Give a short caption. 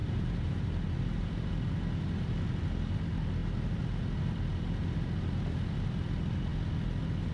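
Several sportbike engines idling steadily together, a constant low hum with no revving.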